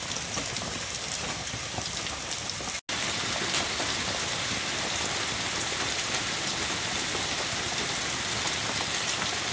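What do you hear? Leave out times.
Heavy rain drumming steadily on a camper trailer's roof, heard from inside as a dense patter of countless drops.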